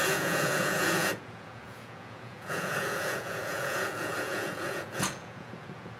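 13 oz saddle skirting leather strip being drawn through a bench-top leather splitter's blade, shaved thinner in two long rasping pulls, with a sharp snap near the end.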